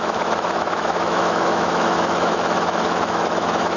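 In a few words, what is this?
engine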